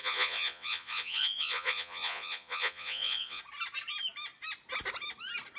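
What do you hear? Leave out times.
Australian king parrots calling.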